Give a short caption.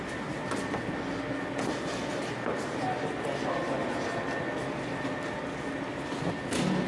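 A large sheet-metal storage box being moved by hand.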